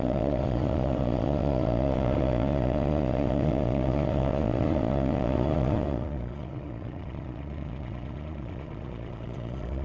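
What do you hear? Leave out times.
Compact yard loader's diesel engine running just after a glow-plug cold start in frost.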